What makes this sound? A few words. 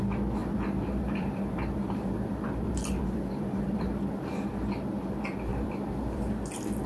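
eating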